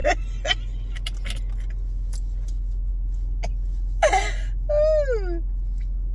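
Steady low hum of a car idling, heard from inside the cabin, with a few light clicks early on. About four seconds in, a brief voice sound with a falling pitch.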